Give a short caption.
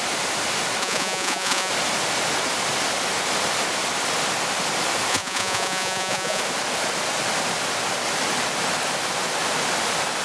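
Water dribbling and pattering down a rock cliff.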